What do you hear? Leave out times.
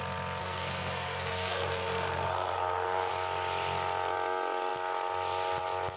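UMA UM328 brush cutter engine running steadily.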